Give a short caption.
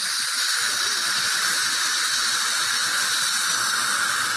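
Steady hiss of dental air equipment at the teeth: an air-abrasion microetcher blasting 50-micron aluminium oxide to clean the enamel, with a suction tube drawing air alongside.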